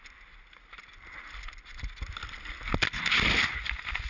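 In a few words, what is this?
snow sliding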